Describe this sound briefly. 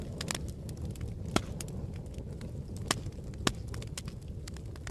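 Wood log fire burning.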